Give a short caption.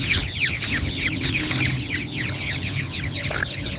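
A brood of grey francolin chicks peeping continuously, many short falling peeps overlapping.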